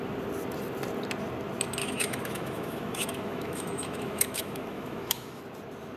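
Scattered light metallic clicks and small taps from the stainless steel parts of a rebuildable tank atomizer being handled in the fingers, over a steady faint hiss.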